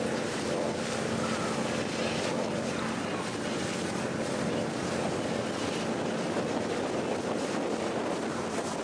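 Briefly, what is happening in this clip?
Tour boat under way: its engine running at a steady hum, with water rushing past the hull and wind buffeting the microphone.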